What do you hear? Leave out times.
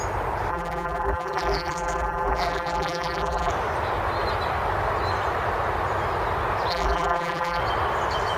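Several small songbirds chirping and trilling in short, quick phrases throughout, over a steady background rumble of noise.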